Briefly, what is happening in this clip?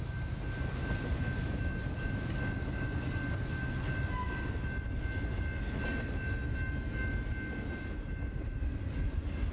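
Diesel-hauled double-stack freight train rolling past close at speed: a steady heavy rumble and clatter of wheels on rail.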